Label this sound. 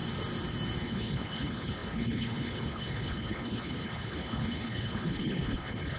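departure bell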